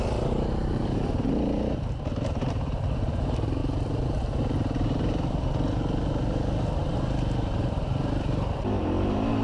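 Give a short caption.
Husqvarna FE 501 single-cylinder four-stroke enduro motorcycle running under way on a dirt trail.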